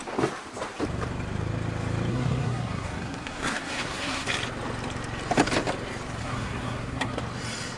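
Car engine running, heard from inside the cabin as a steady low hum that sets in about half a second in, with a few sharp clicks and knocks over it.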